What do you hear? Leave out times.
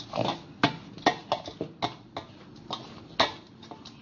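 A spoon stirring a dry crumble of rolled oats, flour and brown sugar in a stainless steel bowl: irregular scraping and knocking of the spoon against the bowl over the rustle of the oats, with several sharp knocks.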